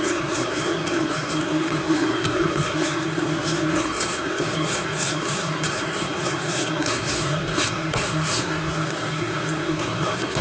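Hands rolling bread dough into a log on a floured countertop: soft rubbing and light slaps of palms on dough and counter, with a few sharp taps, the loudest a little past the middle. A steady low hum runs underneath.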